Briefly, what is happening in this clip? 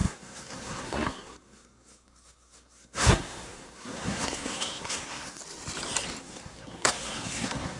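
Rustling and handling noise from clothing close to the microphone as an angler works a spinning reel over an ice hole.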